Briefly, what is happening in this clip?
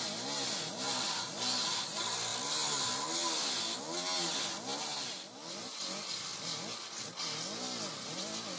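Electric sander/polisher with a 40-grit fiber resin disc grinding down MIG welds on a steel patch panel.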